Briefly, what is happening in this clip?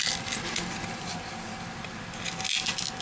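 A few scattered sharp clicks and scrapes of a metal pick prying at a smartphone's shattered front glass, the cracked glass clinking and crunching as it comes away.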